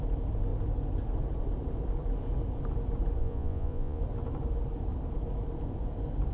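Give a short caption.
Amtrak Texas Eagle passenger train running at speed.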